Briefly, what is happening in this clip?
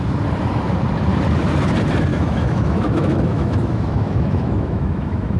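Diesel semi-trucks on a highway, engine and tyre noise swelling and fading as trucks pass a few times.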